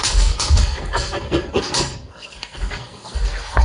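A vizsla panting in quick, even breaths that ease off in the middle and pick up again near the end, with a few low bumps as it comes right up to the phone.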